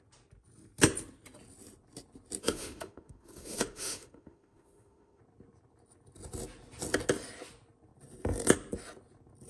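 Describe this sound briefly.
Chef's knife slicing a raw carrot into rounds on a marble board.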